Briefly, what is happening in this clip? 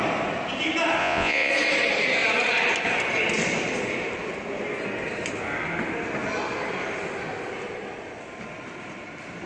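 A futsal ball being kicked and bouncing on a hard sports-hall floor, a scattered series of thuds that echo in the hall.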